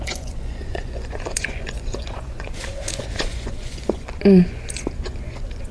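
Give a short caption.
A person chewing a mouthful of food.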